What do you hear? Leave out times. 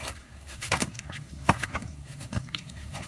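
Irregular light knocks and rattles as a woven bamboo fish trap is shaken against the rim of a plastic bucket to empty fish into it.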